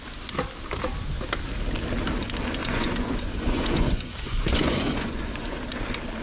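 Mountain bike rolling down a dirt trail: a steady rumble of tyres on dirt and rock, with many sharp rattles and clicks from the bike, and wind buffeting the microphone. A louder clatter comes about four and a half seconds in.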